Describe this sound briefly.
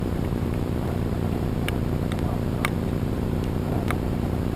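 Underwater recording from a submerged camera in its housing.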